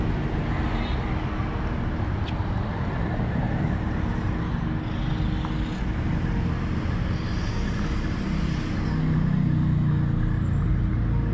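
City road traffic: cars and motorbikes passing on a busy street, a steady wash of engine and tyre noise. The engine hum grows louder about nine seconds in.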